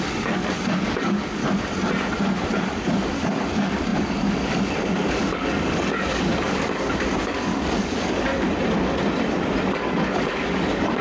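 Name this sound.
train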